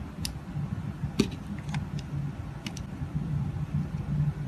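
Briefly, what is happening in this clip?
Snap-off utility knife blade shaving curls from a bar of soap.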